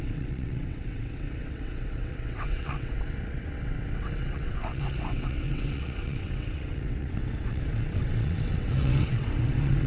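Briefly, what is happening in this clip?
Can-Am quad bike engine running steadily as it rides over sand.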